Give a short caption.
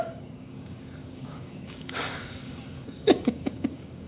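A person tasting food in her mouth.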